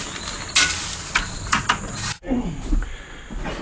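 Scuffs and a few sharp knocks of a person clambering through a crawl-space access opening and handling stacked plastic buckets. The sound cuts off suddenly a little past halfway, and faint scuffling follows.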